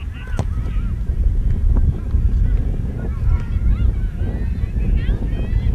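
Outdoor ambience: a steady, fluctuating low rumble with several high calls that bend up and down in pitch, and one sharp click just over half a second in.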